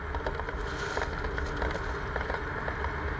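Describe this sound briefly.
Mountain bike ridden fast down a dirt trail. Knobby tyres roll over dirt and leaves, and the chain and frame rattle with frequent irregular clicks and knocks.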